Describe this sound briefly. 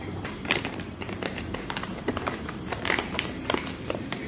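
A tea packet crinkling as it is handled.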